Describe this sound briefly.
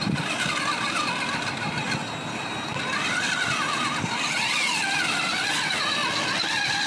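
Traxxas Summit RC rock crawler's electric motor and geared drivetrain whining in low range, the pitch rising and falling with the throttle as it crawls over rocks.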